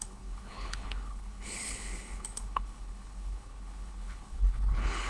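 A few faint computer mouse clicks over a low steady hum, with a breath into the microphone near the end.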